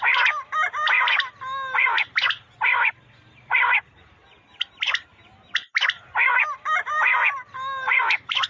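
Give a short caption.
Common quail (batair) calling.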